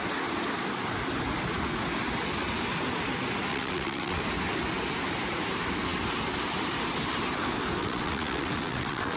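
Fast mountain river rushing over a rocky bed in white-water rapids: a steady, loud, full rushing roar.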